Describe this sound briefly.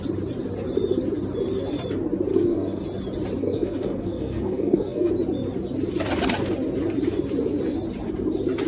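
Domestic pigeons cooing in a steady low chorus, with short high chirps repeating above it and a few sharp clicks.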